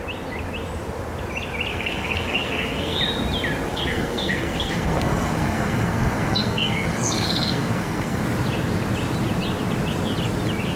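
Songbirds chirping faintly in woodland, in quick runs of short notes with a higher call about six seconds in, over a steady outdoor background hiss.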